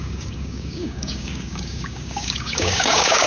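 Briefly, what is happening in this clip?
Shallow pond water splashing and sloshing as a hand pushes through floating water lettuce.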